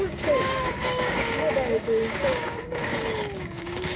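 A voice holding one long, wavering note that slowly falls in pitch, over faint outdoor background noise.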